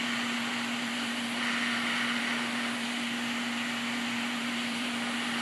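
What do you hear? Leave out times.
Hot-air rework station blowing hot air onto a PS5 motherboard's HDMI port to melt its solder for removal: a steady hiss of air over a constant low hum.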